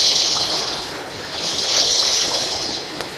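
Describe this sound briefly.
A tropical rainforest insect buzzing in pulses.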